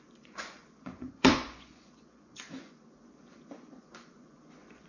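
A knife and fork knocking and scraping against a plate while cutting into a cake: a handful of short, scattered knocks, the loudest about one and a half seconds in.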